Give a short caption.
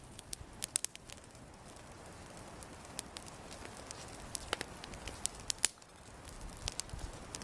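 Wood campfire crackling, with irregular sharp pops over a faint steady hiss.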